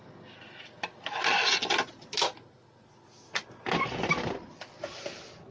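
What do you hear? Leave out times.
Plastic sunglasses being handled against a wooden desk: bursts of clicks, taps and rubbing as the frame and folding arms are moved and set down, with a few sharp clicks.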